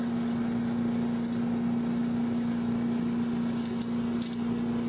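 Self-propelled leaf vacuum running steadily: its small petrol engine and suction fan give a constant hum over a hiss. Faint ticking comes from leaves and debris being drawn in.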